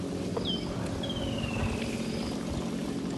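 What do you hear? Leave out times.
Baby African elephant suckling milk from a large bottle, over a steady low rumble.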